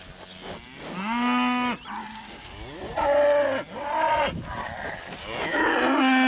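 Dexter cattle mooing: three long moos about two seconds apart, the middle one higher-pitched than the other two.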